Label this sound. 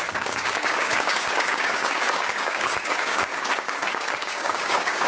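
applause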